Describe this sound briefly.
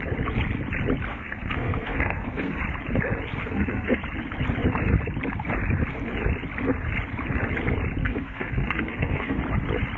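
Wind buffeting the microphone, mixed with choppy water slapping and rushing along a surfski's hull as it is paddled through rough water; a steady dense rush without pauses.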